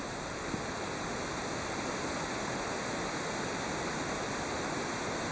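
Steady, even background hiss with no distinct event in it, only a faint tick about half a second in.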